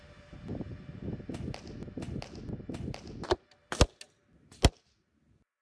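Wind buffeting the microphone, then a few sharp cracks, the two loudest about three and a half and four and a half seconds in, from compound-bow arrows striking a bag target.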